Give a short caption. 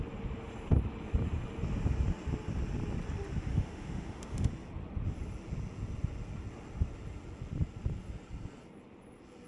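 Wind buffeting the microphone and the rumble of mountain-bike tyres on asphalt during a fast road descent.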